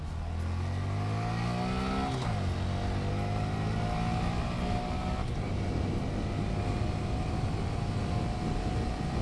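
Honda Grom's 125cc single-cylinder engine accelerating hard: revs rise, drop sharply at a gear change about two and a half seconds in, then climb steadily again in the next gear.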